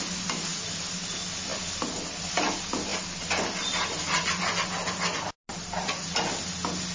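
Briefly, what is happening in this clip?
Sliced onions and green chillies sizzling in oil in a kadai while a spatula stirs and scrapes them around the pan, with scattered clicks of the spatula on the pan.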